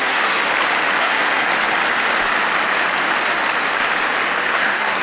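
Audience applauding steadily, a dense even clapping without letup.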